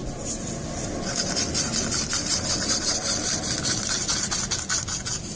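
A stick stirring UV resin tinted with white paint in a small paper cup, scraping against the cup's sides and bottom in a run of quick scratchy strokes from about half a second in until near the end.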